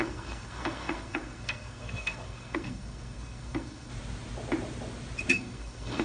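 Geiger counter clicking at irregular intervals, roughly two clicks a second, each click a beta particle from the strontium-90 source detected by the tube. A louder knock with a short high tone comes about five and a half seconds in.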